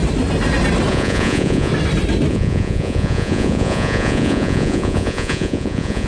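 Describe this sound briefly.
A freight train of aluminum coal hopper cars rolling past close by, its wheels running loudly on the rails.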